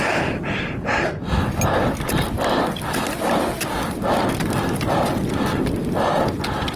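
A climber panting hard, about two breaths a second, while climbing steep snow and ice. Occasional sharp clicks come from ice axes and crampons biting into the snow and ice.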